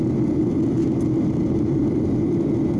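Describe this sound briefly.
Steady low drone of an airliner's jet engines and rushing airflow heard inside the passenger cabin during the climb after take-off, with a faint thin high whine riding on top.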